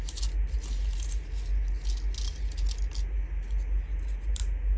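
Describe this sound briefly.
Light rustles, taps and small clicks of paper pieces and a cut-out being handled and pressed down on a tabletop.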